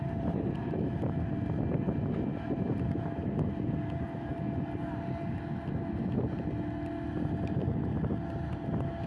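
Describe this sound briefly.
Crawler crane's diesel engine running steadily under load as it holds and swings a precast concrete bridge girder, a continuous drone with a steady whine over it.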